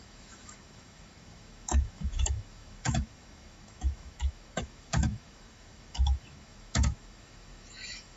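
Slow, hesitant typing on a computer keyboard: single key taps and clicks spaced out with pauses between them, starting about two seconds in.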